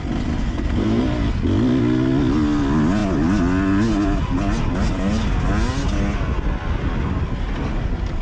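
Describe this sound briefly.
Beta RR 250 Racing two-stroke single-cylinder engine, fitted with an S3 high-compression head, revving hard and easing off again and again under load while ridden, its note rising and falling through the gears.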